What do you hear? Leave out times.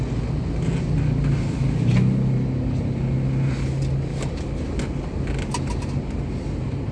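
Steady low hum of a car's engine and road noise heard from inside the cabin while crawling in slow traffic, with a few light clicks here and there.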